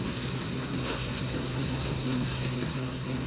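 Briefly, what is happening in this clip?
Threshing machinery running with a steady low hum.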